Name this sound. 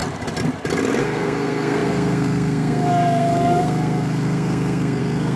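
engine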